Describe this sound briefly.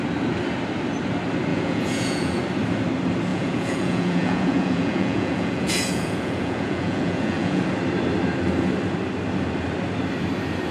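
Double-stack container well cars of a freight train rolling past, with a steady low rumble of steel wheels on rail. It is broken by a handful of short, high-pitched wheel squeals.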